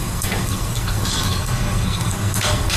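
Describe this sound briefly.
Perforated steel skimmer scraping and clinking against a steel kadai and wire basket while lifting fried sago murukku out of hot oil, in scattered knocks. Under it the oil sizzles lightly: the bubbles have died down because the murukku is cooked through.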